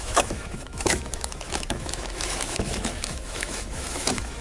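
Plastic wrapping crinkling and rustling in irregular bursts of small crackles as a plastic-wrapped laptop bag is pulled out of a cardboard box, with the box's flaps shifting and scraping.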